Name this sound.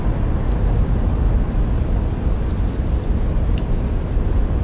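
wind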